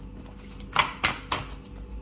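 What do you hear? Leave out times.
A tarot deck being shuffled by hand.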